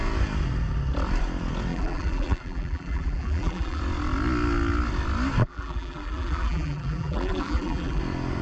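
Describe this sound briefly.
Motocross dirt bike engine heard on board, revving up and falling back again and again as the rider accelerates, shifts and rolls off the throttle around the track.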